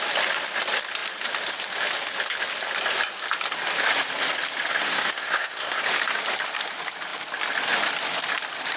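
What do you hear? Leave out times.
Nickel-size hail and heavy rain pelting down: a dense, steady clatter of countless small hits over a rushing hiss.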